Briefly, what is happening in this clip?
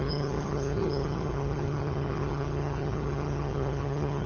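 Motorcycle engine running steadily.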